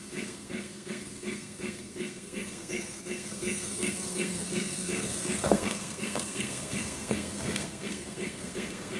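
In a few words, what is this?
model train sound unit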